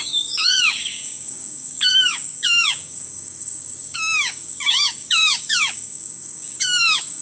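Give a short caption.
A small bird caught in a mist net, held in the hand while being untangled, calls over and over.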